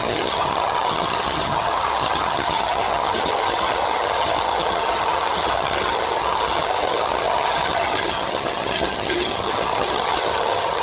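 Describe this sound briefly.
Russian passenger coaches passing close by at speed: a loud, steady rush of wheels on rails and air around the train, with heavy low rumble.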